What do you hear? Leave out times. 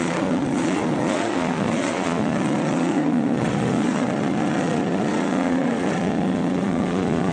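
Engine of a lifted Chevrolet Silverado mud truck on tractor tires revving up and down as it churns through deep water and mud.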